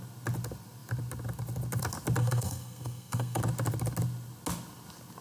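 Typing on a computer keyboard: a quick, uneven run of faint key clicks, ending with a single louder key press just before four and a half seconds in.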